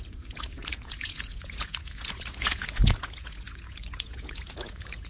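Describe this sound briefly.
Catfish thrashing in a shallow muddy puddle: a dense, irregular run of wet splashes and slaps over a steady low rumble.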